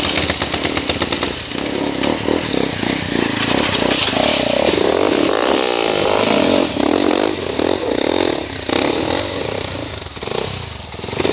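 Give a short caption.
Dirt bike engine revving up and falling back again and again as it is ridden along a rough trail, with knocks and clatter from the bike over the bumps.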